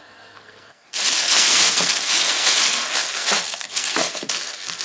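Plastic carrier bags crinkling and rustling as takeout food and small plastic containers are unpacked by hand, starting suddenly about a second in.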